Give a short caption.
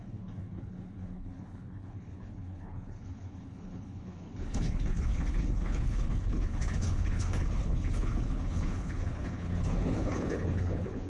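Steady low hum inside a moving cable car gondola.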